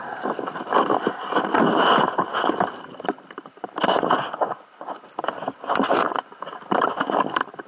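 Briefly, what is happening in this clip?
Lake water sloshing and splashing around a camera at the surface against a fiberglass boat hull, heard muffled, with many sharp clicks and crackles throughout.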